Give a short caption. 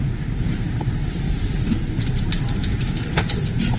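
Steady low rumble of a street-food stall kitchen at work, the extractor hood and burner running under a pan.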